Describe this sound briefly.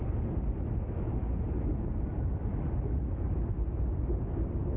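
Hong Kong double-decker electric tram running along its track, a steady rumble of wheels on rails heard from on board.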